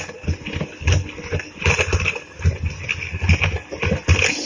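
Crumbly biscuit dough being mixed in a glass mixing bowl: irregular scraping, rubbing and dull knocks against the glass and the wooden worktop.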